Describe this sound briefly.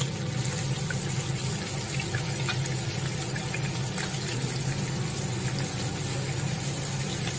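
Fish steaks shallow-frying in hot oil in a pan: a steady sizzle with scattered crackles and pops.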